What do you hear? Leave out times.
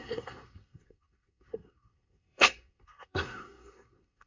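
A kitten barking like a dog: short, sharp, sneeze-like yips in a string of separate bursts.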